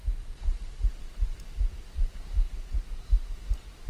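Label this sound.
microphone thumping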